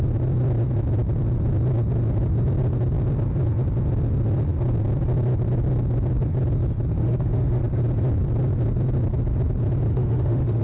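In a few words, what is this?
wind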